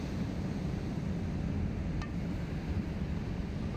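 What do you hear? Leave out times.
Wind buffeting the microphone over the steady wash of ocean surf.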